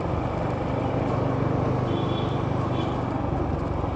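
Motorcycle engine running steadily while riding, under a constant rush of wind noise.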